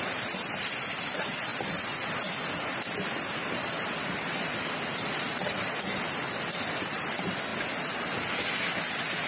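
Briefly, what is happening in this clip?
Metal slotted spatula scraping and clinking against a steel wok as chicken pieces are stirred in sauce, a few scattered taps over a loud, steady hiss.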